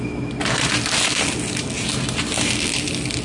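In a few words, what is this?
plastic bag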